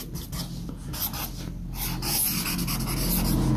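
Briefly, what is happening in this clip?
Sharpie permanent marker drawn across a pad of paper in a run of short, irregular strokes, scratching on the paper with brief pauses between lines.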